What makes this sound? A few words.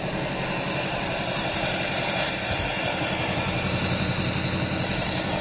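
diesel engine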